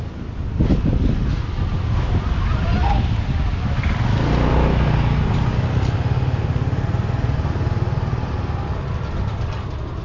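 Street traffic rumble, with a motor vehicle passing close and loudest about four and a half seconds in.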